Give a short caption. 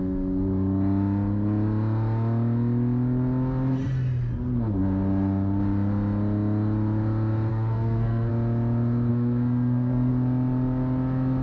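Stage 3-tuned Volkswagen Up TSI's turbocharged 1.0 three-cylinder engine pulling at full throttle, heard from inside the cabin, its drone rising steadily in pitch.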